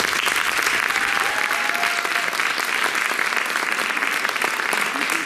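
Audience applause that breaks out all at once and goes on at a steady level: the audience applauding the end of a dance performance.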